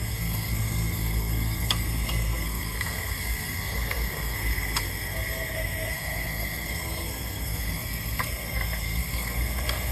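Night field ambience: insects chirring steadily, over a low steady rumble, with scattered faint clicks.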